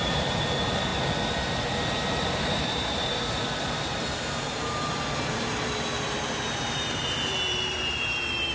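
Westinghouse J34 turbojet running on a test stand: a loud, steady rush of exhaust noise with several high whines on top, which slowly fall in pitch over the second half.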